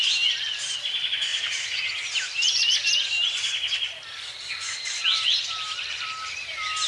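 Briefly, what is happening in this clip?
Several songbirds singing and chirping over one another without a break.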